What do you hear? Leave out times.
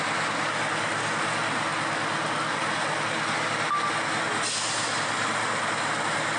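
Fast floodwater rushing and churning steadily around a swamped pickup truck, with a steady low engine hum underneath.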